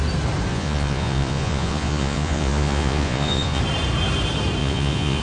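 Road traffic running close by: a steady, loud low rumble of engines and tyres, with a faint high squeal in the last couple of seconds.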